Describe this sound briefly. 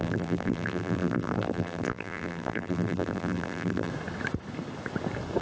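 Muffled, rumbling water noise picked up by a camera held underwater, with many irregular sharp clicks and knocks scattered through it.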